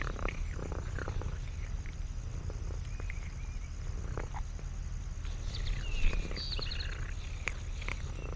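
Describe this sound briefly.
Domestic cat purring with a steady low rumble.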